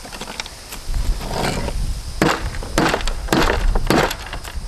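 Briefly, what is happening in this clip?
Dried mortar being broken and picked out of the ribbed underside of a shower base: irregular knocks, crunches and the clatter of chunks, coming in bursts with short lulls.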